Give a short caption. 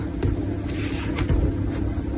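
A handful of sharp, light clicks of small steel rollers from a disassembled rotary hammer's barrel being handled.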